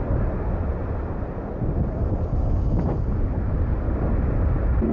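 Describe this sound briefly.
Low rumble of wind buffeting the microphone.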